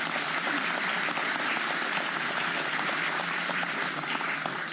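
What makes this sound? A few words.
applause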